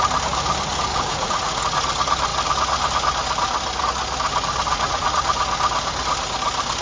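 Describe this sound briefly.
BMW 325i E30's M20 straight-six engine idling steadily with a fast, even ticking running through it. The owner traces an intermittent cyclic noise in it to the timing belt cover rather than the alternator.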